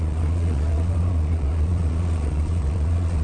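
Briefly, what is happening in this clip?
Sightseeing boat's engine running with a steady low drone as the boat cruises.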